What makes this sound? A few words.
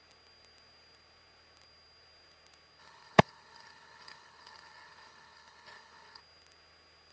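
radio feed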